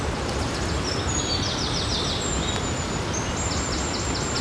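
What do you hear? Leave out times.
Outdoor ambience with birds calling repeatedly over a steady background hiss.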